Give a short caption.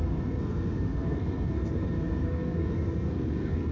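Steady engine and airflow noise inside an airliner's cabin in motion: a constant low rumble with a faint steady hum over it, unchanging throughout.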